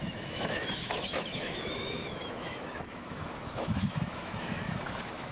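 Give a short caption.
Electric motors of radio-controlled monster trucks racing, a high whine that rises and falls with the throttle. A few sharp knocks come as the trucks land off the jumps and hit the course.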